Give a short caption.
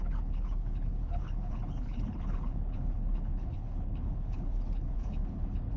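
Peterbilt 389 semi-truck's diesel engine running as the truck creeps along, heard from inside the cab. Short knocks and rattles come through as it rolls over a rough dirt lot.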